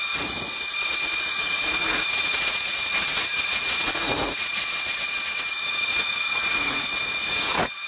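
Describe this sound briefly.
Bandsaw running with a steady high whine while its blade cuts curves through a wooden board, the rasp of the cut swelling and easing again and again as the wood is fed and turned.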